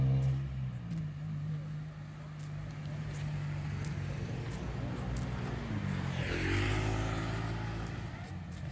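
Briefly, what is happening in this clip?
Road traffic: motor vehicles driving past close by, their engines swelling and fading.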